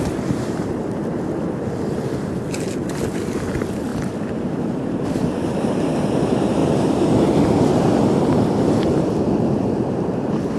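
Rough sea surf washing against the rocks with wind buffeting the microphone: a steady rushing that swells a little about six and a half seconds in. A few light clicks about two and a half seconds in.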